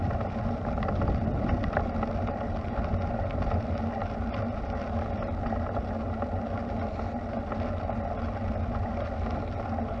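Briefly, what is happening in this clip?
Steady wind rush on the microphone and the rolling noise of tyres on a paved path during a ride, with no distinct events.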